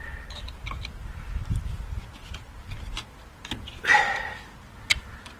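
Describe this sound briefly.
Scattered light metallic clicks and clinks of hand tools working on a car's rear drum brake shoes, springs and handbrake hardware.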